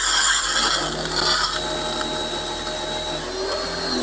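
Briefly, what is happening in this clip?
Parkside PHD 135 E5 electric pressure washer running at its first start, with a steady motor-and-pump hum and the hiss of the water jet from the lance. The pump is still priming and pushing trapped air out of the system.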